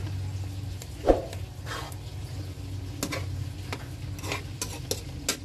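A metal spatula stirring a pot of simmering taro and vegetables, scraping and knocking against the metal pot at irregular moments, the loudest knock about a second in. A low steady hum runs underneath.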